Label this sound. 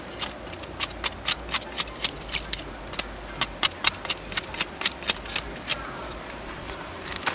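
wood chopping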